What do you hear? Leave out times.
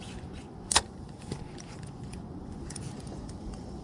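A steady low rumble with a few sharp clicks and knocks from handling a spinning rod and reel at a concrete railing.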